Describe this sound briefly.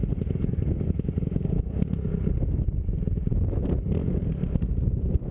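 Dirt bike engine revving up and down through the gears, its pitch climbing and dropping repeatedly.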